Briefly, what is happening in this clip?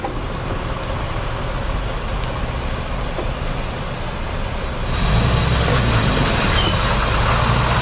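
Ride noise picked up by a camera mounted on a bicycle: a low wind rumble on the microphone mixed with road traffic, with sharp knocks as the camera jolts on its tripod mount.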